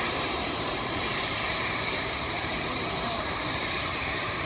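Union Pacific Big Boy No. 4014, a 4-8-8-4 articulated steam locomotive, passing close by: a loud, steady rush of exhaust steam and running gear.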